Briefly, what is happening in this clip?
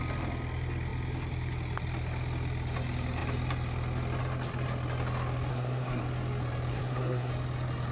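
JCB 530-110 telehandler's diesel engine running steadily under the bale work.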